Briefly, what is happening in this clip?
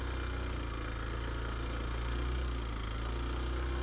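Motorcycle engine running while riding.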